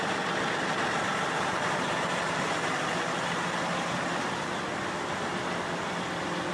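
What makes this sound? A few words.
truck engine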